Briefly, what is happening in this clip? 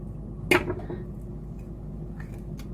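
Avocado halves handled and squeezed out over a ceramic plate.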